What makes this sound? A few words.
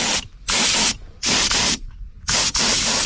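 spray gun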